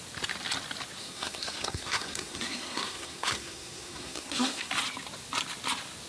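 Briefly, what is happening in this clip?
Crisp cabbage leaves being pressed and crinkled by hand against the wet inside of an earthenware pot: a string of irregular crunches and crackles.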